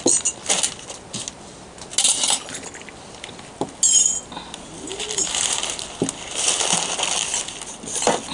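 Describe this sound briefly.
Scattered clinks and knocks of tea glasses, saucers and a metal teapot being handled as tea is served, some with a short ring.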